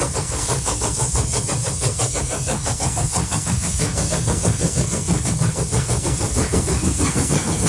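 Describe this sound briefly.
Steam-train chuffing: a rapid, even beat of chuffs over a low rumble and a steady hiss.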